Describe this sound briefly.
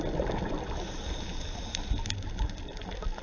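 Muffled underwater sound through a camera's dive housing.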